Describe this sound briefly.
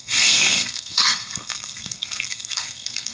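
Utensils clinking and scraping against a bowl as strips of roasted bell pepper are put into an oil-based chermoula marinade.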